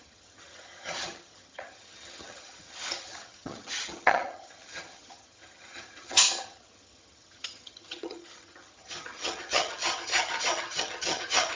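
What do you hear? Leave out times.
Hand carving gouges cutting a channel in a block of oak. First come a series of separate sharp slicing cuts.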